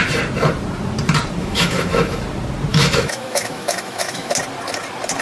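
Kitchen knife dicing bell pepper on a wooden cutting board: a string of sharp, irregular taps of the blade hitting the board, about two a second.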